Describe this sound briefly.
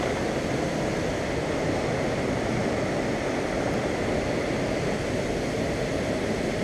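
Steady rush of water pouring over a dam, an even noise that holds at one level throughout.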